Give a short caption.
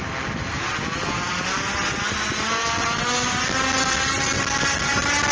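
Turnigy SK3 6374 192 kV brushless outrunner electric motor spinning the propeller of a large RC PZL-104 Wilga model on a static run-up. The motor whine and propeller rush climb slowly in pitch and loudness as the throttle is advanced, from about 80 W to over 1,300 W drawn.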